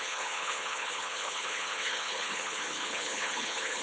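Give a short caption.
Pork loins frying in butter and oil in a sauté pan, a steady sizzling hiss.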